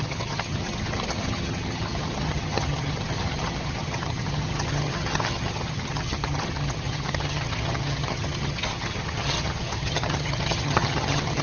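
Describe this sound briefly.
Strong gusty wind ahead of a rainstorm, rushing through tree foliage with leaves rustling steadily, and a heavy low rumble of wind buffeting the phone's microphone.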